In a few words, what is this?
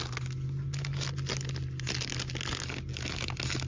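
plastic bag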